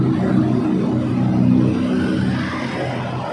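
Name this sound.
backhoe loader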